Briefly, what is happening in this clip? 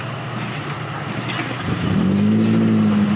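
Off-road 4x4 truck engines revving in repeated bursts, each rising and falling, as they crawl over the rocks.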